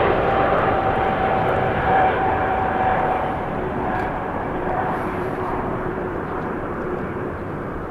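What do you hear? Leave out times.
Japan Airlines Boeing 777-300ER's GE90 turbofan engines on final approach. The jet noise swells as the airliner passes, carrying a whine that slowly falls in pitch.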